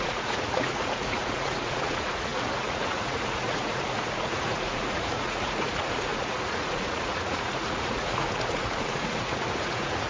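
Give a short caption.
River water flowing over stones: a steady, even rush with no breaks.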